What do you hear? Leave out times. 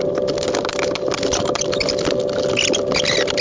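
Scattered sharp clicks and knocks as crown molding is pressed into place against the ceiling and fixed with a pneumatic finish nailer.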